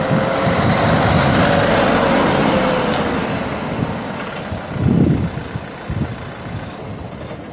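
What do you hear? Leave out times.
Renault Trafic diesel van on the move: steady low road and engine rumble with light regular ticks.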